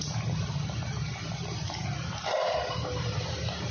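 Onion samosas deep-frying in hot oil, the oil sizzling and bubbling steadily, with one brief louder sound about two and a half seconds in.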